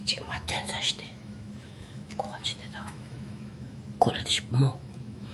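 A person whispering a few short phrases, with pauses between them.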